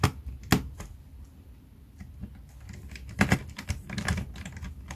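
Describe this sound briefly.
Irregular small clicks and taps of a Phillips screwdriver tightening the screws of a Dell Latitude 7290 laptop's bottom cover, with hands handling the laptop.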